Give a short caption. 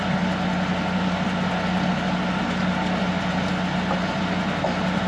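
Steady low hum of a running motor, unchanging throughout.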